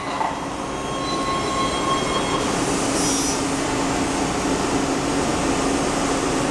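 Washington Metro Breda 3000-series subway cars rolling slowly into the platform and coming to a stop, with a steady running rumble and hum. There is a brief high squeal about two and a half seconds in.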